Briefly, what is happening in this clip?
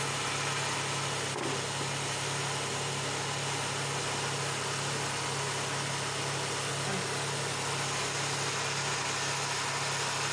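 A machine engine or motor running steadily at constant speed, an even low drone.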